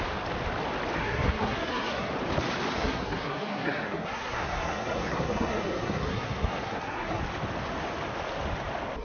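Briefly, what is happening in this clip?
Whitewater rapid: rushing, churning water and waves breaking around a loaded canoe, with wind buffeting the microphone.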